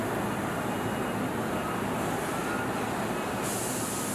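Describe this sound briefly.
Steady machine noise of a robotic paint booth.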